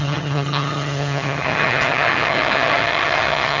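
Grizzly DF-1237G metal lathe being put into gear for its power feed: a couple of short clicks from the levers, then about a second and a half in the spindle starts running with a steady mechanical whir.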